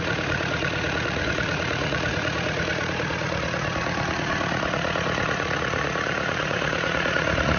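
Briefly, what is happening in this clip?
FAW 498 four-cylinder turbo diesel engine running bare on a test stand during a test run.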